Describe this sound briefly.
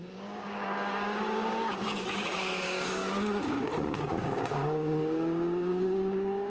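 Rally car engine under hard acceleration, growing louder as it approaches.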